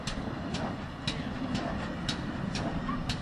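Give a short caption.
GWR pannier tank steam locomotive and autocoach passing at low speed.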